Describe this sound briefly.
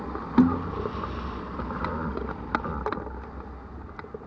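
Wind rushing past a hang glider in flight, heard as steady wind noise on the glider-mounted camera's microphone, with scattered sharp ticks.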